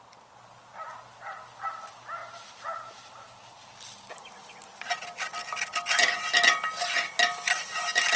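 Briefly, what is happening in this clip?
Water sizzling in a hot cast-iron skillet on a campfire grate while a wooden spatula scrapes and stirs it.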